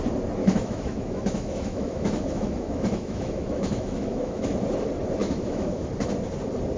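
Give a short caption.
Train running along the track.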